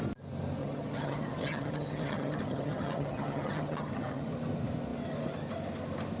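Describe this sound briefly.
JCB backhoe loader's diesel engine running steadily under load while the backhoe digs a trench in dry soil.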